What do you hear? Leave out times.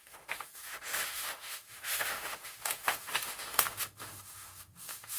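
Paper pages of a handmade junk journal being turned and handled, giving irregular rustles and flaps of paper.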